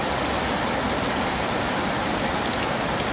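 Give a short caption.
Steady rain, an even hiss with a scattered patter of drops, played as a sleep-relaxation sound bed.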